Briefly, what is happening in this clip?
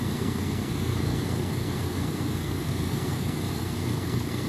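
Boeing B-17 Flying Fortress's four Wright R-1820 Cyclone nine-cylinder radial engines idling together, a steady, even propeller-driven rumble.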